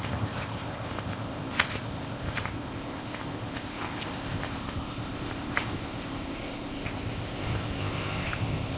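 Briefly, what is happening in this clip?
Steady high-pitched insect chirring with a fine, even pulse, joined by a few faint scattered clicks.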